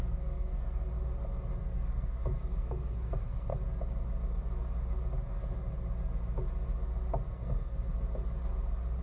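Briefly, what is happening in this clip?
Deadrise workboat's engine running steadily at low speed, a constant low drone.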